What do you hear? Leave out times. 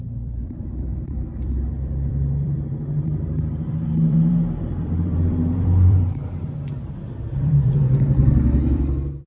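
Vehicle engine running and revving in surges, heard from inside the truck's cab.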